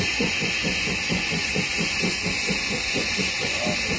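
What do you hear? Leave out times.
DFB HG 4/4 704 rack steam locomotive working along the line, a rapid, even beat of exhaust over a hiss of steam.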